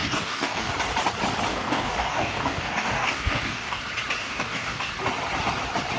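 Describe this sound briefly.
Tezgam Express passenger train running along the track: a steady rush of wheel-and-rail noise with a rapid clatter of clicks as the wheels cross the rails.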